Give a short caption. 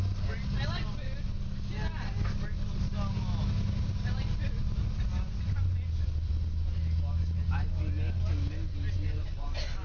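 School bus engine and road noise heard from inside the cabin, a loud, steady low rumble, with passengers talking in the background.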